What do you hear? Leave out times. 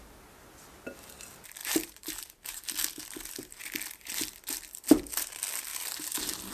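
Silicone spatula scraping and folding thick almond cream batter against a glass mixing bowl, in irregular sticky strokes.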